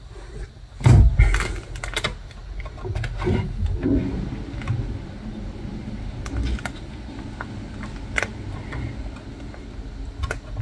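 Scattered light clicks and taps of plastic power-supply cable connectors being handled and pushed at their sockets. One sharper knock comes nearly a second in, followed by a few quicker clicks.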